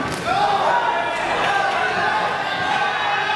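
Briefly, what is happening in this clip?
Spectators and cornermen shouting and calling out throughout a kickboxing bout, with occasional sharp thuds.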